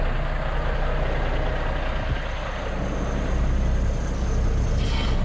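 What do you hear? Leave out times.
Heavy diesel truck engine running steadily.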